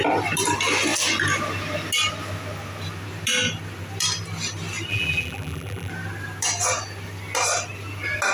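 Steel spatula knocking, clinking and scraping against a steel cooking pot and a wok as fried vegetable masala is stirred and scraped into boiled macaroni. The sound comes as a series of sharp separate clinks, with the loudest about halfway through and near the end.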